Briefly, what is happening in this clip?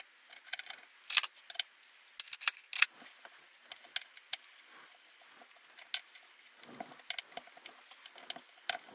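Brake disc bolts clinking against the steel disc and wheel hub as they are set in place and turned in with a hex key: scattered sharp metallic clinks and ticks.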